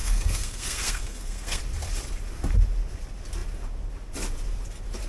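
Footsteps scuffing and crunching over a rocky cave floor in an irregular walking rhythm, over a steady low rumble, with one sharp thump about two and a half seconds in.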